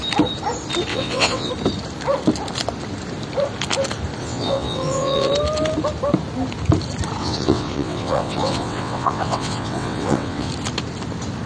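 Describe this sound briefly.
Backyard hen and Muscovy ducks pecking at scattered tomatoes and greens: irregular soft taps and pecks, with occasional quiet clucks.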